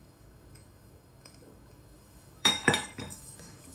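A kitchen utensil knocking against a stainless steel saucepan: a quick cluster of three or four sharp metallic clinks with a short ring, about two-thirds of the way in, after a quiet start.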